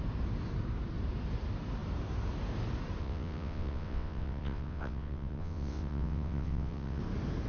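Wind buffeting the microphone over the steady rush of rough surf breaking on the shore.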